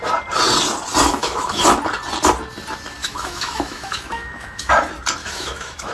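Close-miked eating sounds: noodles slurped and chewed, wet and irregular, with several louder slurps spread through.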